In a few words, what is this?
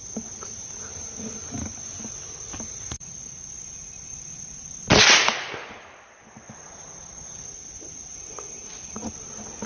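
rifle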